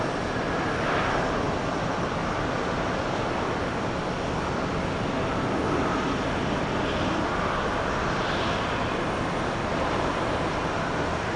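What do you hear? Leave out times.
Boeing 777-300ER's twin GE90 turbofans running at low thrust as the airliner taxis slowly after landing, a steady, even jet whine and rush heard at a distance.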